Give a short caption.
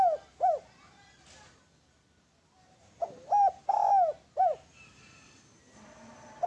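Caged derkuku dove cooing.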